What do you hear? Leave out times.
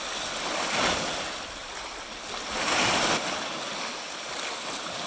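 Small lake waves lapping and washing over flat rock ledges at the shoreline.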